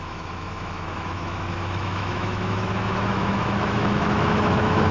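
Tandem-axle dump truck's engine running under way, growing steadily louder and rising slightly in pitch as it picks up revs.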